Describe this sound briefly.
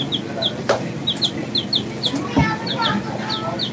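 Baby chicks peeping faintly: a steady string of short, high, downward chirps, many of them in quick pairs.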